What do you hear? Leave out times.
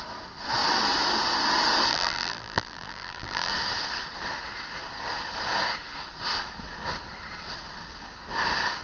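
Fire hose nozzle spraying water onto a burning car, a hiss of water and steam.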